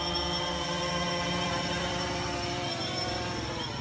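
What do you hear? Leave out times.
DJI Phantom 3 Standard quadcopter in flight, its four propellers giving a buzzing whine that bends up and down in pitch as the motors speed up and slow down with the drone's movements. A steady high-pitched tone runs above it.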